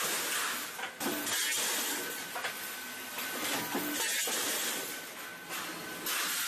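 Plate guillotine shear running: a loud steady hissing din with a faint steady whine, broken by a few knocks.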